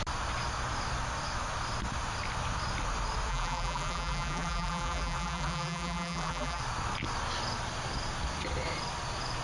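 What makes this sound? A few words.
cricket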